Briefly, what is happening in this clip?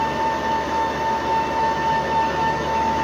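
Electric-driven blower of a NEUERO GSD 280/270 pneumatic grain conveyor running with a steady high whine.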